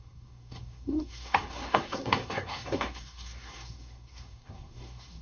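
Light taps and scrapes of plastic paint cups and a paint container being handled, in a short cluster about one to three seconds in, over a low steady hum.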